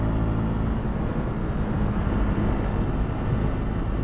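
2020 Honda CB300R's 286cc single-cylinder four-stroke engine running at a steady cruise, with a steady rush of wind noise over it.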